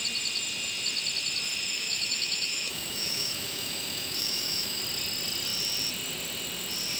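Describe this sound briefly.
Insects chirping in a high register.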